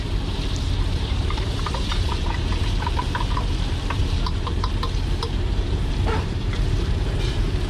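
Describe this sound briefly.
Egg frying and sizzling on a large flat griddle (tawa), with a metal spatula scraping and tapping on it now and then.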